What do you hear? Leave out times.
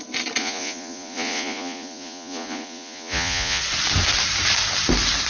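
Chopped onions sizzling in hot sesame oil with garlic and mustard seeds, being stirred in the pan.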